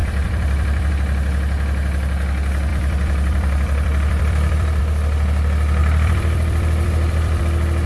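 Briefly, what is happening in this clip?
Zetor 4712 tractor's three-cylinder diesel engine running steadily as the tractor drives along.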